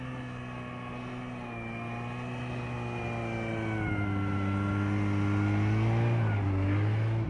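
Snowmobile engine running hard under load as it climbs a steep snowy slope, growing louder as it comes closer. Its pitch sags under the strain and recovers, then drops near the end.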